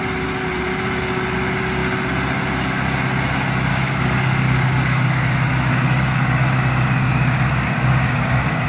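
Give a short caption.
Zetor Forterra 140 HSX tractor's diesel engine running under load as it tows a log-laden forestry trailer.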